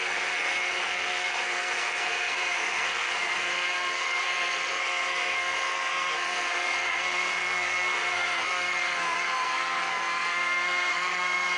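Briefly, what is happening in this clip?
Stihl MSA 140 C battery chainsaw running flat out with a steady high whine from its electric motor and chain as it cuts through an 8-inch ash log, the pitch sagging slightly mid-cut.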